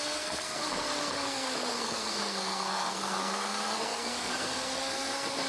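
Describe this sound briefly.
Kawasaki ZZR1400's inline-four engine at track speed, heard from the rider's position, its pitch climbing as it accelerates and falling on braking and downshifts, over a steady hiss of wind.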